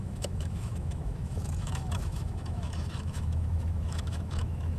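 Small rubber-powered model plane being handled and pried apart by hand: scattered light scrapes, scratches and sharp clicks, over a low steady rumble.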